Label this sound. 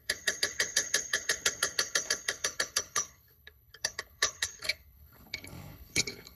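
punch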